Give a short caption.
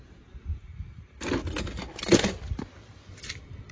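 Small toy cars clicking and clattering as they are handled, knocking against each other and a hard surface.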